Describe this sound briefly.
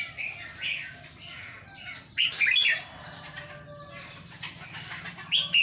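Caged red-whiskered bulbul of Burmese stock singing.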